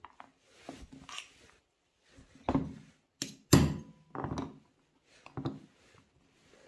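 Hammer tapping a steel pin punch against the end cap of a perforated steel muffler core: several sharp metal knocks, the loudest about three and a half seconds in, with lighter clicks of small metal parts being handled.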